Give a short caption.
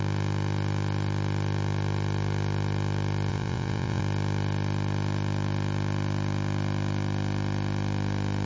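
Steady electrical hum with a stack of buzzing overtones and faint hiss, and nothing else heard.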